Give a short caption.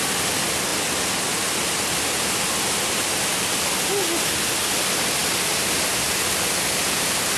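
Düden Waterfall pouring into the river below: a loud, unbroken rush of falling water that holds steady throughout.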